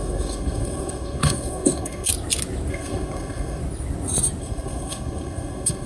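Sharp knocks and clicks of sticks and tools being handled while a wooden trap is built. The loudest comes about one and a half seconds in and is followed quickly by three lighter ones; two more come near the end.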